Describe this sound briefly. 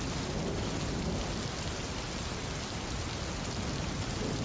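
Steady heavy rain with rolling thunder rumbling underneath. The rumble swells several times.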